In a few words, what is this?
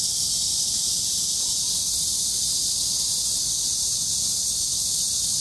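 insects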